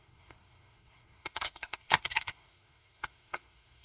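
A picture book's paper page being turned: a short cluster of rustles and clicks in the middle, then two single ticks near the end.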